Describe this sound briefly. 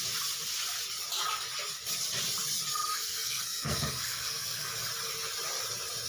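Kitchen tap running into a steel vessel at the sink.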